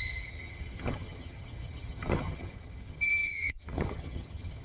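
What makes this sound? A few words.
owl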